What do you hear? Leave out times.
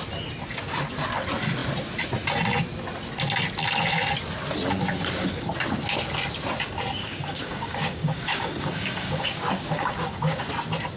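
Cattle drinking from a plastic bucket: irregular wet slurping and sucking with small knocks against the bucket, over a steady high hiss.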